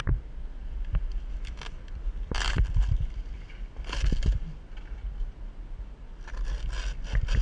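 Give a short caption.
Dry cocos palm frond bases and trunk fibre crackling and scraping in irregular bursts as gloved hands pull and tear them off, with scattered sharp snaps and a constant low rumble underneath.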